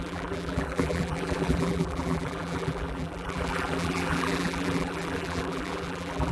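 Small sea waves washing onto the shore, one wash swelling about halfway through, with wind buffeting the microphone.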